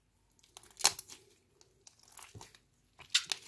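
Hands squeezing and kneading clear slime mixed with lipstick, making sticky clicks and pops in three bursts, the first, about half a second in, the loudest.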